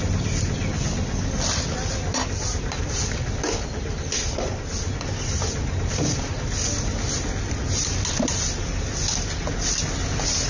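A steel ladle clinking and scraping against an aluminium pot as boiling chai is stirred and ladled: about ten irregular clinks. Under them, a steady low rumble from the gas burner.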